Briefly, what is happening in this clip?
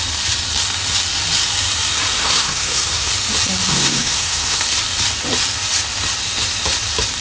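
Minced pork and chopped onion sizzling in a hot frying pan, stirred with wooden chopsticks that tap and click against the pan, with one sharper knock late on.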